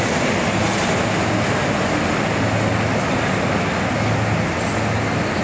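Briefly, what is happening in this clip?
Farm tractor engines running steadily as they drag and pack the dirt floor, a low engine hum under a loud, even rushing noise.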